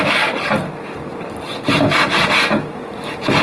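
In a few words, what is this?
scraping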